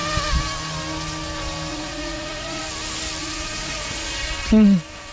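YXZNRC F09-S RC helicopter's electric motor and rotors whining steadily in flight, the pitch wavering slightly. About four and a half seconds in, a short voice sound drops quickly in pitch and is briefly the loudest thing.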